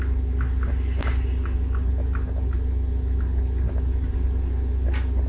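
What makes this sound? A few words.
hum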